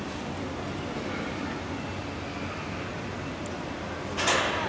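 Overhead travelling crane running as it carries a suspended locomotive body, a steady low hum. A brief, louder hiss cuts in about four and a half seconds in.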